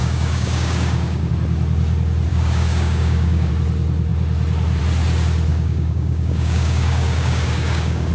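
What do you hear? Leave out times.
Boat engine running steadily.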